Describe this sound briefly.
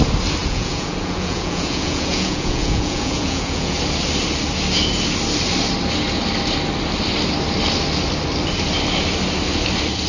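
Water from a hose spraying and splashing onto bulls and a wet concrete floor: a steady hiss with brief louder splashes, over a faint steady hum.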